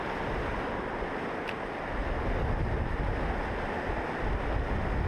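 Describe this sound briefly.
Whitewater rapids of a fast mountain river rushing steadily and loudly.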